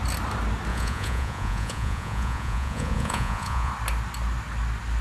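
A ratchet working an oil pressure sensor socket, giving scattered sharp clicks as a new oil pressure sensor is tightened down onto its sealing washer in an LS V8 engine block, over a steady low hum.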